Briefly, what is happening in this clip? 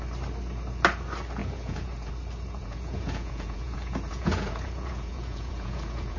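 A plastic ladle stirring through a stainless steel pot of liquid chicken stew, with irregular light knocks and scrapes of the ladle against the pot.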